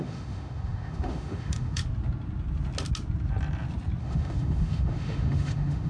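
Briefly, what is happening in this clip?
Steady low rumble with a few sharp knocks and clicks scattered through it.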